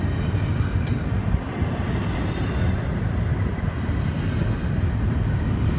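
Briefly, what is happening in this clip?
Freight train cars (tank cars, boxcars and container cars) rolling past close by: a steady, loud rumble of steel wheels on rail, with occasional sharp clicks and clanks.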